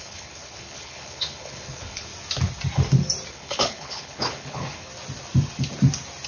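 Close-up eating sounds: chewing and mouth smacking in short low bursts, in two clusters, with a few light clicks.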